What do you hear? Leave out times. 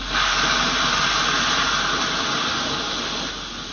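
Coleman 533 Sportster white-gas camp stove burner hissing as it warms up after priming, not yet running properly.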